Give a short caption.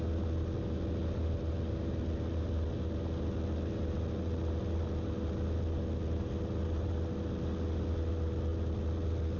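Cessna 140A's piston engine and propeller running at a steady power setting, a loud, unchanging drone with no rise or fall in pitch.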